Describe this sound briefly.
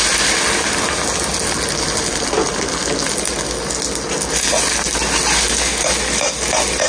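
Egg and rice frying in an oiled wok, a steady sizzle.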